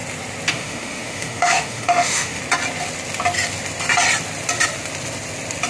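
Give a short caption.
Chopped onions and green chillies sizzling in hot oil in a kadai, while a steel spatula scrapes and knocks against the pan several times as they are stirred.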